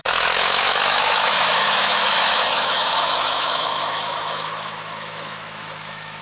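John Deere 5310 tractor engine running under load as the tractor works through wet paddy mud on iron cage wheels. It starts as a faint distant hum, turns suddenly much louder and close about half a second in, then slowly fades.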